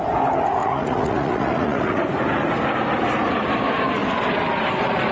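Blue Angels F/A-18 Hornet jet flying by overhead, its engine noise steady and continuous. In the second half a whine slowly falls in pitch as the jet moves past.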